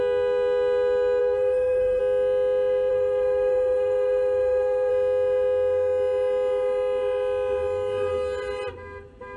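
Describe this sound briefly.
A horn sounding in two close pitches.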